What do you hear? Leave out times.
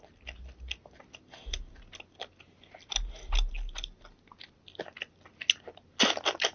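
Close-miked eating of freshwater snails in coconut sauce: wet chewing and small shell clicks, broken by several loud slurps as the meat is sucked out of the shells.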